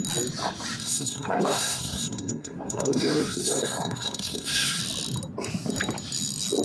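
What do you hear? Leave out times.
Spinning reel's drag clicking in repeated bursts as a hooked redfish pulls line off against the bent rod.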